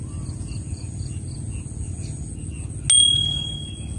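A small bell on a fishing rod struck once, about three seconds in, ringing out and fading over about a second: the sign of a fish touching the bait. Insects chirp steadily in the background.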